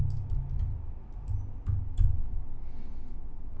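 Computer keyboard typing: a run of separate keystrokes as shell commands are entered, over a low steady hum.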